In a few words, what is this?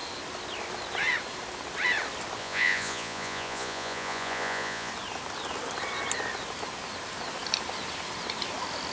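bird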